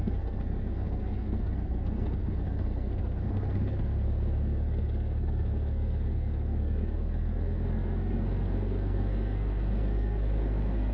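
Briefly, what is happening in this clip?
A single-engine light aircraft's piston engine and propeller idling on the ramp, heard from inside the cabin as a steady low rumble.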